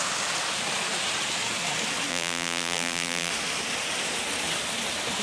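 Steady rushing of water from a canyon stream, an even hiss with no breaks.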